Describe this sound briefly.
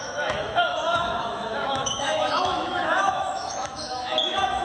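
A basketball bouncing on a hardwood gym floor during play.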